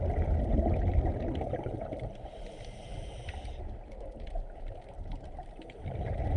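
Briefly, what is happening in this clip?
A scuba diver breathing through a regulator underwater, about four slow breaths.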